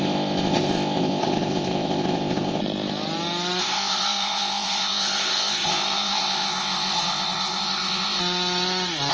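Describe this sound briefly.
Maestro MT 6500 two-stroke chainsaw running at a steady high pitch.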